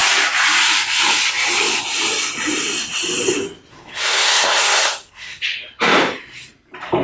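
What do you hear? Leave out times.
Hand sanding with a sanding sponge on a wooden crosscut sled runner, fine-tuning its fit in the table saw's miter slot.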